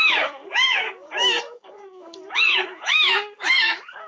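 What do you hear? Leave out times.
Young Norwegian Buhund puppies squealing and crying.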